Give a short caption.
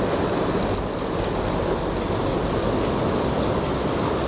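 Ocean surf washing against a rocky shoreline: a steady rushing wash of waves with no separate strikes.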